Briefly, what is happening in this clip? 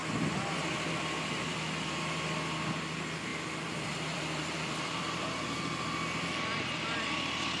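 A vehicle engine idling steadily, a constant low hum with a steady whine over street noise.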